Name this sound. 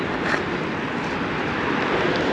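passing car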